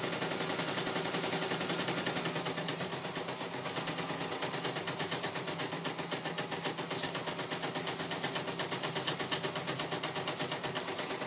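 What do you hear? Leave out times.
CNY E900 computerised embroidery machine stitching out a design at speed: a rapid, even clatter of needle strokes that goes on without a break.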